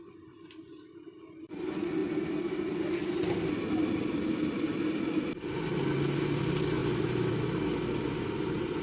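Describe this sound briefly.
Samosas deep-frying in hot oil in a large iron kadai over a burner.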